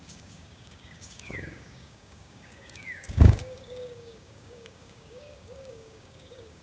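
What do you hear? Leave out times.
Sparrows at a hanging tube bird feeder: scattered short chirps and two runs of short repeated calls.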